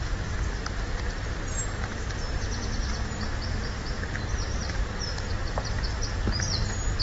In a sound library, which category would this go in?
Soundscapes > Nature